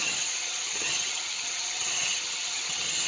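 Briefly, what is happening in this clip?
Handheld angle grinder working stainless steel square pipe.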